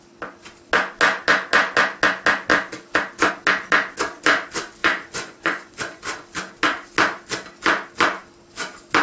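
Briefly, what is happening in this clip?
Kitchen knife chopping fresh dill on a plastic cutting board.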